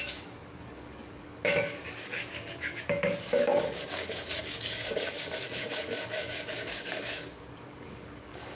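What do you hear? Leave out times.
Sandpaper wet with diluted dishwashing liquid rubbed rapidly back and forth on the base of a steel milk pan, scouring off burnt-on black stains.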